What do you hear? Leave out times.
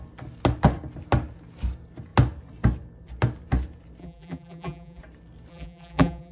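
Raw ground-beef meatloaf mix being patted and pressed by hand into a loaf pan.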